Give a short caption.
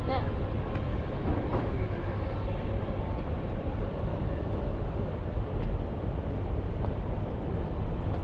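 Busy pedestrian street ambience: passersby talking over a steady low rumble of city noise.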